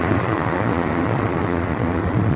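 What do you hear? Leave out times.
Steady road traffic noise echoing in a road underpass, heard from a moving bicycle.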